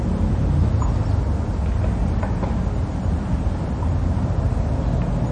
top of hill inside city, distant skyline sounds spring time
top of the archery hill in prague 4, recording the skyline of the city using the a-b stereo microphone technique
spring, hill, afternoon, skyline, city, outdoor, nature, town, prague, field-recording